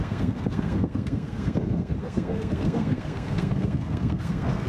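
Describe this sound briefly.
Wind buffeting the microphone in a low, uneven rumble.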